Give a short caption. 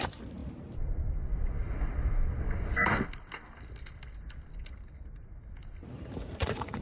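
A hammer striking a rounded rock nodule held against shale.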